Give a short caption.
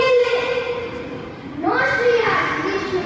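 Children's voices speaking through stage microphones in a large hall, in several drawn-out phrases with short pauses between them.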